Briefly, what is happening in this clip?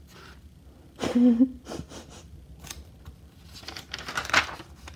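Pages of a spiral-bound paper notebook being turned by hand.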